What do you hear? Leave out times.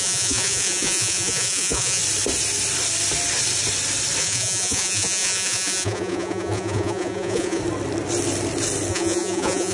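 Grated carrot and rice sizzling in oil in a non-stick frying pan while being stirred with a spatula, with scattered clicks and scrapes of the spatula against the pan.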